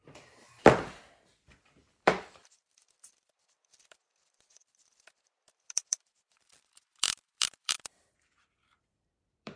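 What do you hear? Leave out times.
Hands working leather strips around a tape-wrapped plastic cup on a cutting mat.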